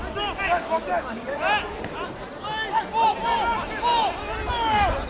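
Distant shouted voices across a rugby field: a string of short calls and cries rising and falling in pitch, over a low steady rumble of outdoor ambience.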